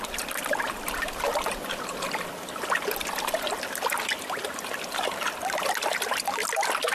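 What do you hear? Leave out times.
Water trickling and splashing gently: a steady run of small, irregular drips and plinks.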